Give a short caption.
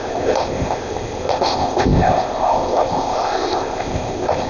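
Indistinct voices of people talking, with scattered knocks and rubbing as the handheld camera is moved and handled.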